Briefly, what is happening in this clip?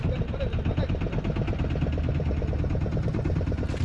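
Fishing boat's engine running at idle with a steady low rumble.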